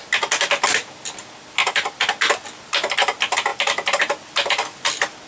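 Typing on the TI-99/4A computer's keyboard, entering a file name. The key clicks come in several quick runs with short pauses between them.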